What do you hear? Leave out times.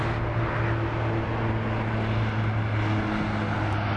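Highway traffic passing below: heavy trucks and cars going by, a steady drone of engines and tyre noise with engine tones rising and falling as vehicles pass.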